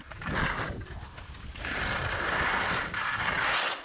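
Skis sliding and scraping through snow in turns: a hissing swish, a short one early on and a longer, stronger one from about two seconds in until just before the end, over a low rumble.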